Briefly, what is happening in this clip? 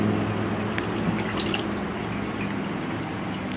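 Young ducks splashing and dabbling in a shallow plastic wading pool, water sloshing and dripping.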